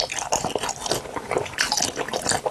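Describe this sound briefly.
Close-miked chewing of jelly cups: a steady stream of small wet clicks and smacks of mouth and jelly, with bites into firm gelatin jelly.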